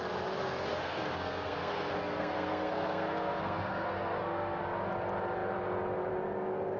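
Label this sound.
race car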